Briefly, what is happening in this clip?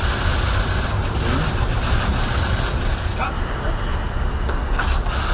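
Wind buffeting an outdoor microphone: a steady low rumble with a hiss above it.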